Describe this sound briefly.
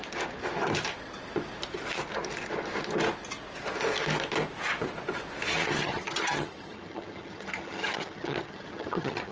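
Packing tape being pulled and torn off a cardboard box, a run of short, irregular ripping and scraping sounds.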